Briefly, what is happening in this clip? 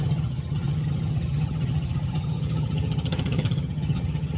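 Homemade ledok dump truck's 24 hp diesel engine running hard under a heavy load, with a rapid, even chugging beat.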